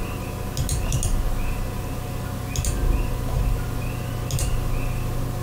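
A few sharp computer clicks: a quick cluster of three about half a second in, then single clicks about two seconds apart. A faint steady electrical hum lies under them.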